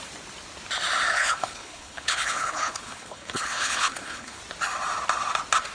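Sharpie permanent marker drawn across paper, faintly, in about four separate strokes of under a second each, with short pauses between.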